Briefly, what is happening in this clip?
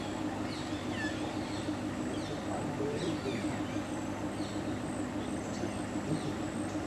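Forest birds calling in short, scattered chirps over a steady low hum.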